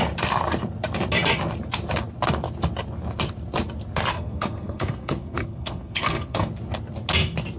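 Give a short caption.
Crab legs clacking against each other and against a stainless steel stockpot as they are put in and pushed down with a ladle.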